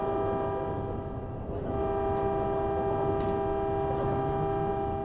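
Onboard running sound of a Keikyu New 1000 series electric train: a steady whine of several tones at once over the running rumble, breaking off briefly about two seconds in and then resuming, with a few short knocks.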